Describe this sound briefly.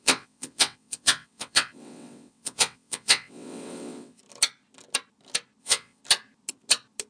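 Small magnetic balls clicking sharply as they snap onto one another, in irregular runs of many clicks, with short spells of rattling between.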